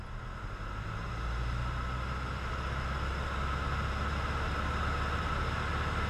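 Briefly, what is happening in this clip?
Cessna 172's piston engine and propeller droning steadily, heard inside the cockpit with a rushing airflow hiss.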